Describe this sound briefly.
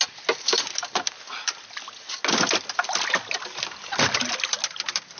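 Irregular sharp clicks and knocks from fish and fishing tackle being handled in an inflatable boat.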